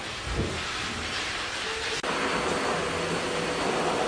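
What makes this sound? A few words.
pet dryer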